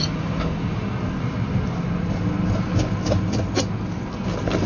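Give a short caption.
Wire whisk stirring chocolate cake batter in a glass bowl: soft scraping with irregular light clinks of the wires against the glass, over a steady low hum.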